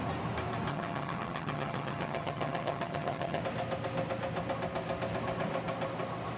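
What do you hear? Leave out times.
Heavy diesel engines of tracked earthmoving machines, a crawler bulldozer and excavators, running under load with a fast, even throbbing pulse.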